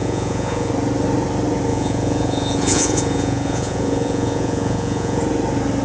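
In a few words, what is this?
motor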